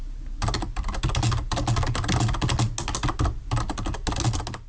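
Rapid typing on a computer keyboard: a dense run of key clicks that starts about half a second in and fades out near the end.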